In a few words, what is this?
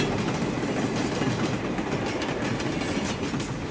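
toy train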